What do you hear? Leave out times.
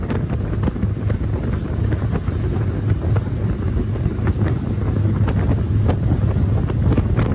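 A boat's engines running at speed, a steady low drone with wind buffeting the microphone.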